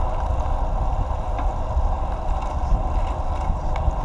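Steady wind rumble on the camera's microphone while cycling along a paved trail, mixed with tyre and road noise.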